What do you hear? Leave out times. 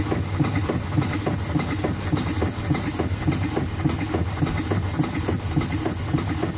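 Model Murdoch Aitken table steam engine running steadily, its rapid exhaust beats mixed with a hiss of steam.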